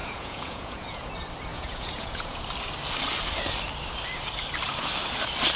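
Water pouring and trickling off a landing net as a big catfish is lifted out of the lake in it, with a sharp knock near the end.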